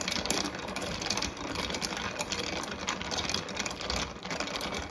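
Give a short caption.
Long plastic spoon stirring ice in a glass pitcher of peach agua fresca: rapid, irregular clinking and rattling of ice and spoon against the glass.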